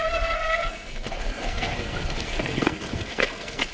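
Mountain bike disc brake squealing with one steady high note for about a second, typical of brakes on a wet trail. After it comes the bike's rattle with a few sharp knocks over roots and ruts, and a steady low wind rumble on the helmet camera's microphone.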